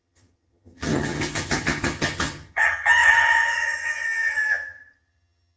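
A rooster crows once, a long held cock-a-doodle-doo that begins about halfway through and trails off. Just before it comes a second-long run of rapid short beats.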